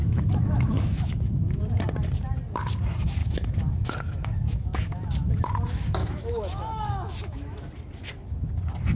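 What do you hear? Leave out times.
Pickleball paddles striking a plastic ball in rallies: sharp pops at irregular intervals, over low wind rumble on the microphone.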